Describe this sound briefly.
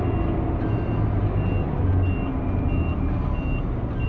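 JCB Fastrac 3230 Xtra tractor's engine and drivetrain drone heard from inside the cab while driving on the road.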